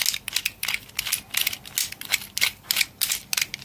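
Plastic and metal parts of a cheap mini tripod clicking and knocking against each other as its head assembly is screwed back onto the legs by hand: a quick, irregular run of sharp clicks, several a second.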